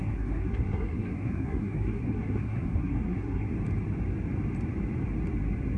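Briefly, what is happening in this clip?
Steady low roar of a jet airliner's cabin noise during its landing approach: engines and rushing air heard from inside the cabin, with no changes along the way.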